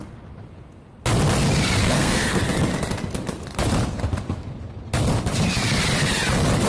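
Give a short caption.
Mascletà: strings of masclets and firecrackers going off in a dense, very loud, rapid-fire barrage of bangs.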